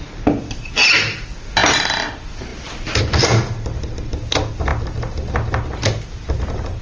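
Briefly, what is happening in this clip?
Two strokes of a file on a key blank.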